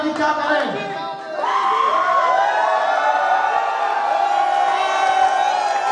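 Arena crowd cheering and shouting, many voices overlapping. It dips briefly about one and a half seconds in, then swells into a thick, sustained roar of voices.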